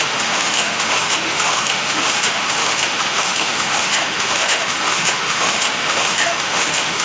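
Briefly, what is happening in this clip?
Automatic PCB component-insertion machine running: a continuous, dense metallic clatter of rapid, uneven clicks from its indexing turret and insertion heads.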